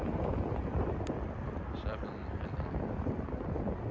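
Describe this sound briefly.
Road traffic noise mixed with wind on the microphone.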